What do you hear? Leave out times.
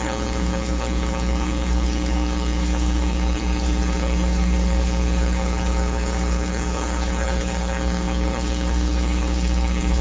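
Steady electrical mains hum and buzz, many evenly spaced overtones over a constant hiss, loud enough to bury any sound from the ring or the crowd.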